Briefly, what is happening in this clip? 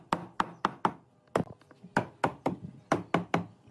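Mallet striking wooden rails to drive the joints home into the posts of a pine table frame.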